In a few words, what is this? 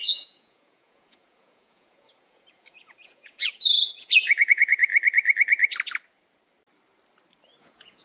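bird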